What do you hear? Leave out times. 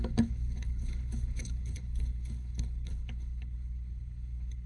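A few faint clicks and taps from a precision screwdriver and small drone parts being handled.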